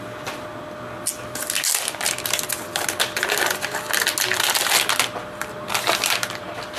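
Clear plastic wrapper crinkling and rigid plastic trading-card holders clicking against each other as a stack of cased cards is unwrapped and handled. The clicks and rustles come in an irregular run, busiest through the middle.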